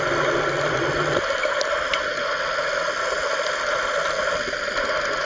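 Steady muffled rush of water heard through an underwater camera, with a few faint clicks. Its tone shifts abruptly twice.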